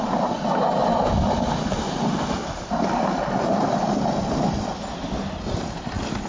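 Red plastic sled sliding down packed snow with a child aboard, a steady scraping rumble that starts sharply with the push-off and holds until it fades near the end.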